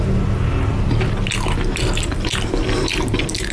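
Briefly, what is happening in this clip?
Close-miked eating by hand: fingers squishing rice into oily mutton curry, and chewing with many small wet clicks and smacks.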